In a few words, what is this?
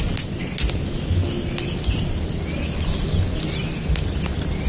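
rustling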